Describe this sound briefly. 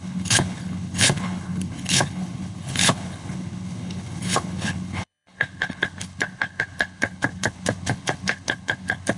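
Kitchen knife chopping on a round wooden chopping board: spaced strokes slicing an onion.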